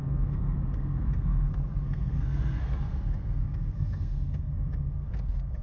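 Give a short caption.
Car's engine and tyre rumble heard from inside the cabin while driving.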